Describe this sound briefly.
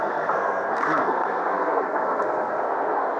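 Shallow river flowing over a stony riffle, a steady rushing and gurgling of water, with a few faint clicks.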